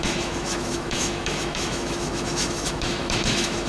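Chalk writing on a blackboard: short scratchy strokes with several sharp taps as the chalk strikes the board while letters are written.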